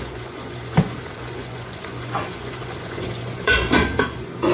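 Metal ladle knocking and scraping against an aluminium pan of simmering stew, with a faint sizzle. About three and a half seconds in, the aluminium lid clatters onto the pan in a few quick knocks with a brief metallic ring.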